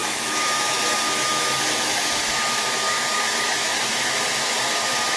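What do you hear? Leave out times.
Handheld hair dryer running steadily, a constant rush of blown air with a thin, steady whine from its motor.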